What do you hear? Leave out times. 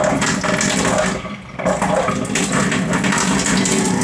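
Kitchen tap running into a stainless steel bowl in a steel sink, water splashing as vegetables are rinsed and the bowl is tipped out, with a few light knocks of the bowl.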